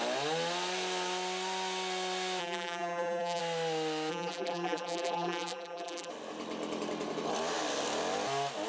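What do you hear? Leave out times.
Stihl MS 170 two-stroke chainsaw cutting into a block of wood, the bar dug straight in. The engine runs at high revs with its pitch sagging and rising under load, and eases off several times between cuts before revving up again.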